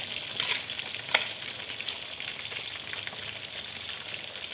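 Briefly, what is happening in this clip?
Cooking oil frying with a steady sizzle. Sharp metal clinks, about four small clusters, come from a spoon and fork knocking against a stainless steel pot as chicken pieces are turned in the coating.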